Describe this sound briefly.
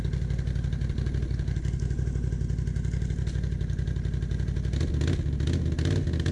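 ATV engines running at a steady idle.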